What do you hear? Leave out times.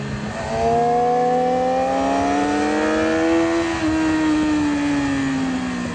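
Yamaha R6 inline-four sport-bike engine heard from the rider's seat.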